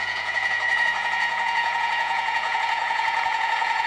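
Reber No. 3 400 W electric motor driving a pasta-extruder attachment, running with a steady high whine over a mechanical hum. The whine gets a little louder about a second in.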